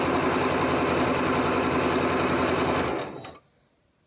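Electric sewing machine stitching a straight quarter-inch seam through two layered fabric strips at a steady speed, then slowing and stopping about three seconds in. A few faint clicks follow.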